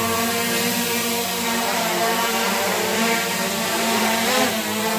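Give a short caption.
Small quadcopter drone flying, its motors and propellers giving a steady multi-toned whine.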